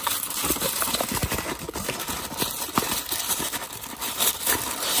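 Cardboard toy box being opened by hand: a run of irregular light knocks and clicks.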